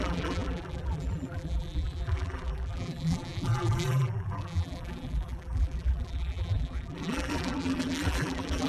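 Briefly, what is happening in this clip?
Car engines revving and accelerating, their pitch climbing and falling several times.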